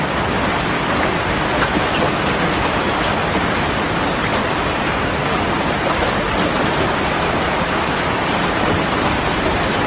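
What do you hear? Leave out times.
Steady, heavy rain falling on surfaces.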